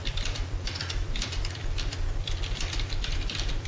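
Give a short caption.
Typing on a computer keyboard, irregular runs of keystrokes.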